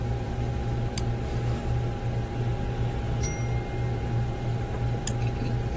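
Steady low electrical hum with a faint higher steady tone, broken by two soft computer mouse clicks, one about half a second in and one near the end, and a brief faint high beep about halfway through.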